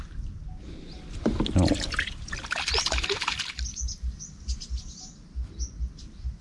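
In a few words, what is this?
bird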